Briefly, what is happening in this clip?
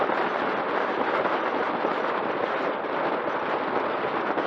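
Steady rushing of wind over the camera's microphone together with tyre noise on asphalt, from a road bicycle descending at speed.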